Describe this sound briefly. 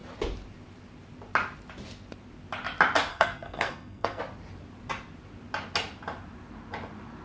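Small scrench clinking and clicking against the bar nuts and plastic clutch side cover of a Husqvarna 395XP chainsaw.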